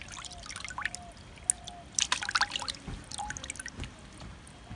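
Water splashing and dripping as hands rub and rinse pieces of skinned trigger fish in a metal basin of water, with the busiest splashing about two seconds in.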